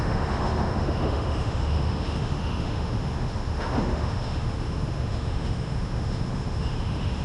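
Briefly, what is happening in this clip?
River ambience from a kayak: birds calling now and then over a faint steady high whine.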